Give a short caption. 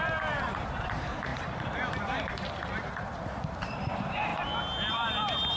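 Players' voices shouting and calling to each other across an outdoor football pitch.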